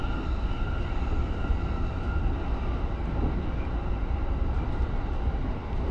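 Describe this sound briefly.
Inside the front car of a JR East E231-series electric train: a steady rumble of wheels on rail.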